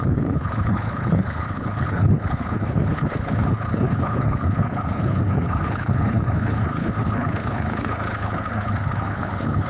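Captain mini tractor's diesel engine running steadily under load as it pulls a triple plough through dry soil.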